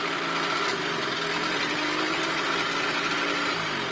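2000 Johnson 25 hp outboard running steadily in a test barrel, its pitch sliding down in the last half-second as the engine winds down to a stop.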